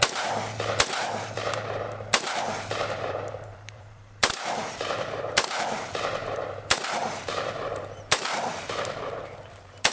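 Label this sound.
rifle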